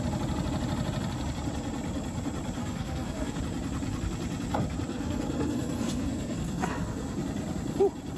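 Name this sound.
outboard motor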